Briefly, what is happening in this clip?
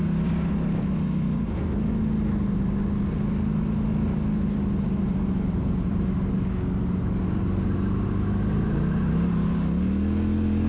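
Polaris Scrambler 1000 XP quad's twin-cylinder engine running at a steady cruise, with heavy wind noise on the microphone.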